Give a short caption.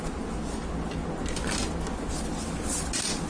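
Hard plastic pieces of a 360-degree phone case handled and fitted together, the plastic rubbing and scraping with a few light clicks.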